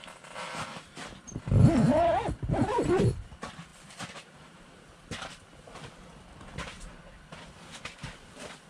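A high, wavering whine-like vocal cry lasting under two seconds, starting about two seconds in, with scattered soft clicks and rustles around it.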